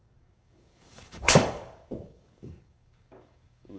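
Golf driver striking a ball at full swing: one sharp crack about one and a half seconds in, followed by two softer thuds.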